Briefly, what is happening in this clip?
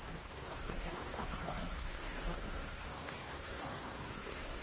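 Insects buzzing steadily over an even, soft background hiss, as in a summer outdoor ambience bed.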